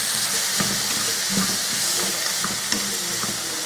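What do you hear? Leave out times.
Diced carrots and green beans with onion sizzling in oil in a kadai while a spatula stirs them, giving a steady frying hiss with scattered scrapes and taps of the spatula against the pan.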